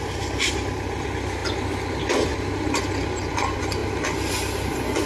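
Six scattered knocks and thumps from rice sacks being loaded onto a steel cargo barge, over a faint steady low hum.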